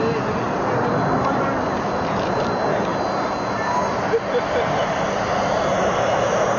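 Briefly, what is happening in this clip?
Jet noise from the JF-17 Thunder's Klimov RD-93 afterburning turbofan as the fighter flies display maneuvers overhead: a loud, continuous rushing sound.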